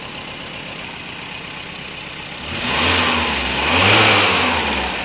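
VW Rabbit Pickup's petrol engine running at a fast idle, then revved twice, about three and four seconds in, before dropping back. The idle cannot be set lower, which the mechanic puts down to a distributor giving no advance.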